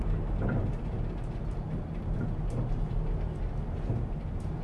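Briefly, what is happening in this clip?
Gondola cabin riding the lift with a steady low rumble and scattered clicks and knocks.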